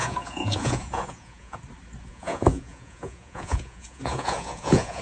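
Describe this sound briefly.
Handling noises: a cap rustling and bumping against the post-bed sewing machine as it is fitted under the presser foot.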